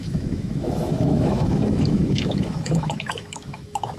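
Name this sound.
kayak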